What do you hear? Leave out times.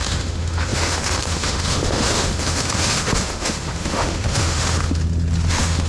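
Footsteps crunching and rustling through dry ground cover.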